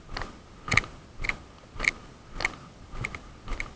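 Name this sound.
footsteps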